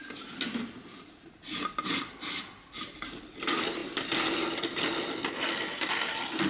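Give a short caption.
A 3D-printed plastic toy concrete mixer truck being handled, making a series of plastic clicks and knocks.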